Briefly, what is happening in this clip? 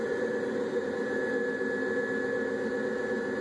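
Dump truck's diesel engine running steadily at a constant speed, with a steady high whine over the rumble.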